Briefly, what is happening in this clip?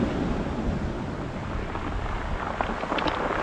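Small waves breaking and washing up a pebble beach, with wind buffeting the microphone.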